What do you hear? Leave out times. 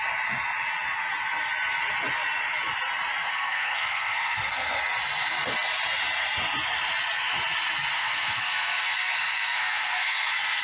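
HO-scale model diesel locomotives pulling a long freight train around a helix: a steady running hiss of motors and metal wheels on rail, growing gradually louder as the train nears.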